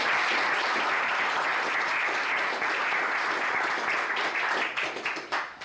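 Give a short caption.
Audience applauding.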